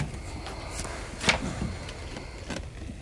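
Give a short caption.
A landed redfish (red drum) flopping on a boat deck: irregular thumps and slaps.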